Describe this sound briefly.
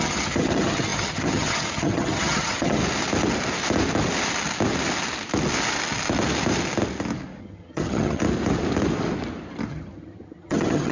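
Fireworks going off in quick succession: dense crackling and popping with many sharp bangs, from ground fountains and bursting aerial shells.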